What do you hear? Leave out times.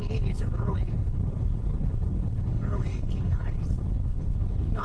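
Steady low road and engine rumble of a car driving along a paved highway, heard from inside the cabin.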